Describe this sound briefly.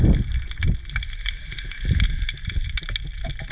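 Muffled underwater sound of a freediver spearfishing, picked up by a camera underwater: water gurgling and sloshing with scattered knocks.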